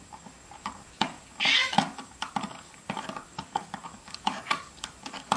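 Light clicks and taps of small parts being handled as a screw is tightened onto a switch terminal, with a brief high wavering cry about two seconds in, the loudest sound here.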